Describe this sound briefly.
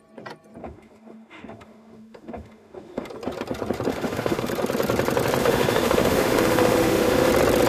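Embroidery machine stitching out lettering at speed, a steady fast run of needle strokes.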